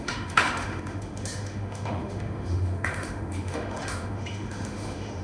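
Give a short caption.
Small monkey eating rice with pumpkin: soft wet smacking and scattered light clicks and taps.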